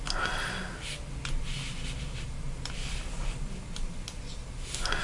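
Scattered faint clicks and soft rustling from a computer mouse being handled and clicked at a desk.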